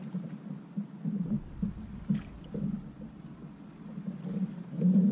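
Water lapping and knocking against a kayak hull, with wind rumbling on the microphone that comes in about one and a half seconds in and grows louder near the end. A few faint clicks.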